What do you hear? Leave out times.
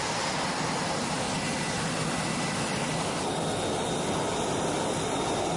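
Fighter jet engines running at taxi power: a loud, steady turbine roar with high whistling tones.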